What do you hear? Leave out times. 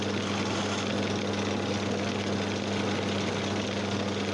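Electric motor of a floor-level wood lathe running with a steady hum, while a hand chisel cuts a spinning wooden spindle.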